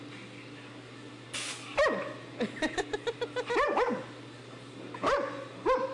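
Black Labrador puppy barking at an air hose: a short hiss of air about one and a half seconds in, then a bark, a quick run of barks, and two more single barks near the end.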